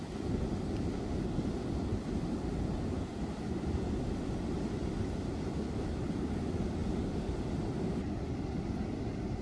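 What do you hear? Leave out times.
Steady rushing of flowing river water, a continuous low-heavy roar.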